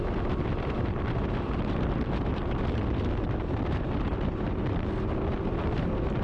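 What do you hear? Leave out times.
Steady wind noise buffeting the microphone at riding speed on a Can-Am Ryker 900 three-wheeler, with a faint hum from its engine underneath.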